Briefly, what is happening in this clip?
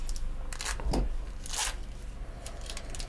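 Crinkling of a trading-card pack's foil wrapper and chrome cards being handled in gloved hands. It comes as a run of short rustles.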